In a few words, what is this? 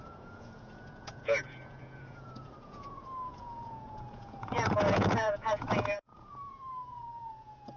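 police siren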